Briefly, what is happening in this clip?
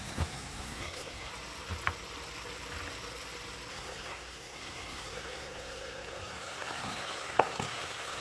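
Diced carrots and potatoes sautéing in oil in a pot, a steady sizzle with occasional knocks of a wooden spatula against the pot. The sizzle swells.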